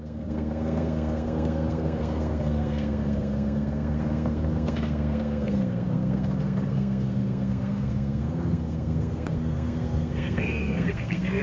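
Stand-up personal watercraft engine running flat out at high speed with a steady pitch that drops slightly about halfway through. A voice comes in near the end.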